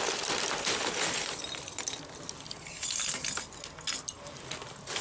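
Lumps of charcoal clinking and clattering against each other as they are set by hand onto the coal pile in a Weber kettle grill: a string of light, irregular clicks.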